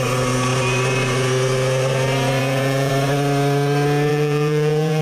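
Puch Cobra 50cc air-cooled, piston-port two-stroke engine running hard at high revs, heard from on the bike; its pitch climbs steadily as it accelerates out of a bend.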